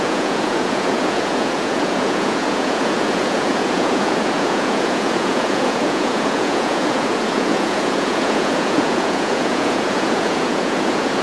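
Whitewater river rapids rushing: a steady, even hiss of churning water with no breaks.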